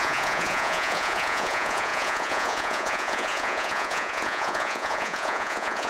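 A roomful of guests clapping and applauding. It breaks out suddenly and holds loud and steady.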